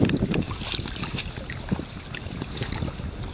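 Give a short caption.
Wind buffeting the microphone over water splashing and slapping against a sea kayak's hull in choppy water.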